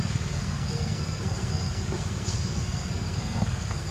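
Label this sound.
insect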